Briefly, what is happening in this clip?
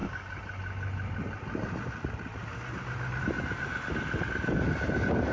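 2004 Chevrolet 2500 HD pickup's V8 engine running steadily while the truck is driven slowly, with a pulsing high whine above the engine note.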